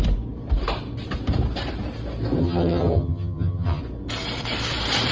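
Cardboard box lid being handled and lifted off, with scattered knocks and scrapes and a thump about two and a half seconds in. About four seconds in, tissue paper starts rustling and crinkling as it is handled.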